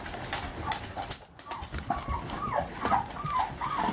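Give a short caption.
A 16-day-old Siberian Husky puppy makes many short, high squeaks and whimpers while eating from a stainless steel bowl of dry dog biscuits. Rapid clicks and crunches come from the kibble rattling against the metal bowl.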